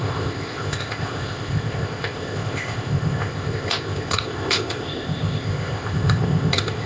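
Sharp metallic clicks and taps from pliers working the clutch-shoe springs loose on a scooter's centrifugal clutch assembly. There is a single click about a second in, a quick cluster of three between about 4 and 5 s, and two more near the end, over a steady low hum.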